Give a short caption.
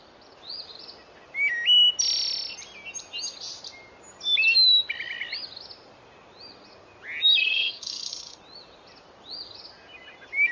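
Several songbirds singing and calling in short chirps and trills over a soft, steady background hiss.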